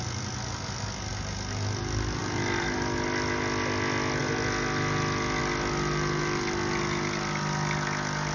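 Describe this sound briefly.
Quickmill Carola espresso machine's vibratory pump buzzing steadily while an espresso shot is pulled.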